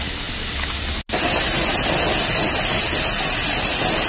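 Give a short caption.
Gas stove burner lit with a long-nosed utility lighter.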